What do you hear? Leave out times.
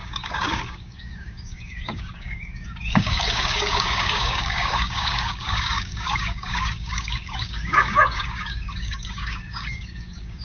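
A rake being stirred through a bathtub of steeping liquid nettle fertiliser: the liquid sloshes and trickles, most strongly in two longer spells, with sharp knocks scattered throughout. Birds chirp faintly.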